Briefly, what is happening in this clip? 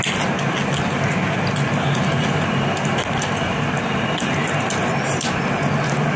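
Eating sounds of a person eating rice and mutton by hand: irregular soft clicks and smacks from chewing and from fingers working rice on the plate.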